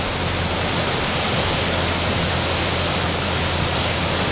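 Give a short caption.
Tour boat under way: a steady rushing noise of wind and churned water over a low, steady engine drone.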